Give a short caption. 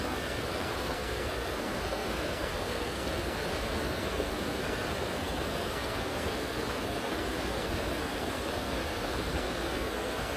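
A small river's current rushing steadily over stones, an even, unbroken wash of water.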